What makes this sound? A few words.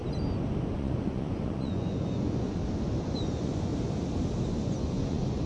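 wind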